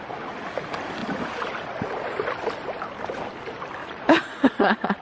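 Steady rush of a fast, shallow river flowing past, with a cluster of short, louder sharp sounds about four seconds in.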